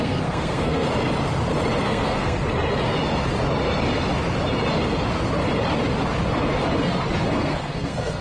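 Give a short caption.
JR Freight container wagons rolling past at a level crossing.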